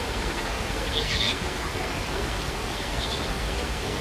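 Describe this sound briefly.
Birds chirping with scattered short, high calls in small clusters, over a steady low rumble.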